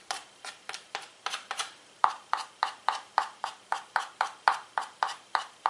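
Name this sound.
chalk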